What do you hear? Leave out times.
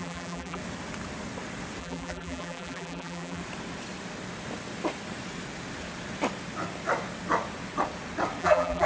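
Steady background hum with a few scattered sharp calls.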